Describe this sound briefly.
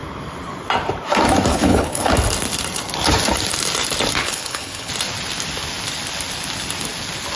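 Cuisinart flip waffle maker giving six short high beeps in three quick pairs, its signal that the waffle is done.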